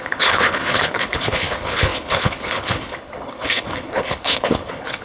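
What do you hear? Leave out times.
Paper banknotes being counted by hand.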